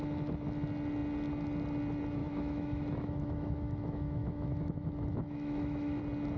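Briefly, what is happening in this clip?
Suzuki GSX-R sportbike engine running at steady cruising revs, with wind noise on the microphone.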